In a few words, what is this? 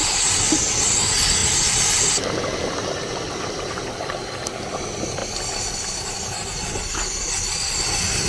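frying oil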